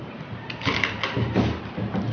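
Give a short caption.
A knife chopping crispy fried pork belly on a wooden board: irregular thuds and cracks as the blade goes through the crackling skin.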